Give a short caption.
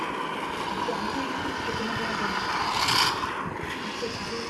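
Toy bullet train running around a plastic track.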